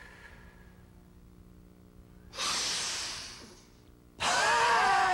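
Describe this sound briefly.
A woman's exaggerated exercise breathing: a quieter drawn breath early on.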